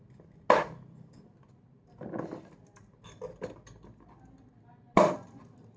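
Glass spice jars being set into a spice rack's holders: two sharp clinks, about half a second in and again about five seconds in, with softer clatter of glass jars between.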